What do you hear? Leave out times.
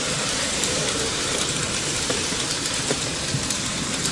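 N gauge Kintetsu model train running along ballasted sectional track.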